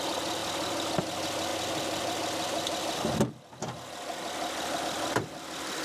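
2015 Honda Odyssey's 3.5-litre V6 idling steadily and smoothly under the open hood, with its cylinder-one misfire cured by a new spark plug in place of an oil-fouled one. A few sharp knocks and clicks come over it as the plastic engine cover is pressed back on, and there is a louder thump near the end.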